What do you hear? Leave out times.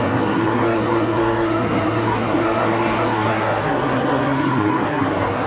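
Airboat engine and propeller running at speed.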